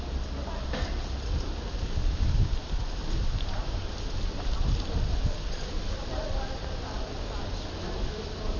Blätterrauschen. Große Bergstraße. 31.10.2009 - Große Bergstraße/Möbelhaus Moorfleet